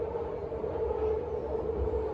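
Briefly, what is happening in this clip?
Inside a BART Legacy A2 car running at speed: a steady rumble of the train on the track, with a mid-pitched tone that drifts slowly lower.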